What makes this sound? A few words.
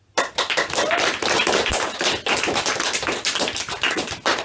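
applause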